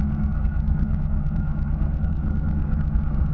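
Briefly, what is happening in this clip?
Fishing boat's engine running steadily at idle, a constant low hum.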